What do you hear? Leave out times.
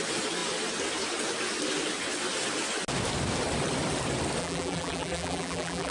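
Heavy rain pouring down onto paving, a steady hiss.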